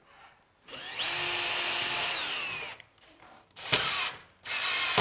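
Ryobi cordless drill running for about two seconds, its motor pitch rising then falling, as it drills through an aluminium door track into timber; two short bursts of the tool follow near the end.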